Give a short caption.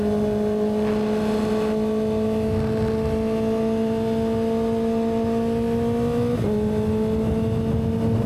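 2024 Kawasaki Ninja ZX-6R's 636 cc inline-four engine accelerating hard, its pitch climbing steadily from low revs.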